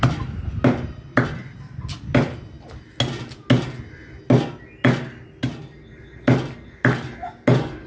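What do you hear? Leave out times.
Heavy cleaver chopping a country chicken into bone-in pieces on a wooden chopping block.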